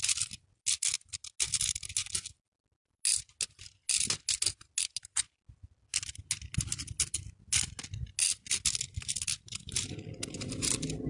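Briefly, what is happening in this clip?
Small acrylic beads clicking as fingers pick them up and drop them into the compartments of clear plastic bead trays: quick, irregular sharp clicks and taps.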